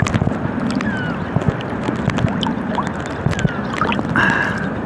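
Seawater lapping and sloshing around a swimmer in the sea, with many small splashes and clicks of water close to the phone's microphone. A brief higher sound stands out about four and a half seconds in.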